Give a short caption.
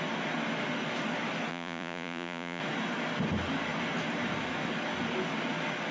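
Steady loud rushing noise.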